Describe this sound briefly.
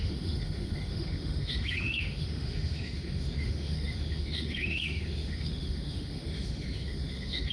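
Sooty-headed bulbul calling.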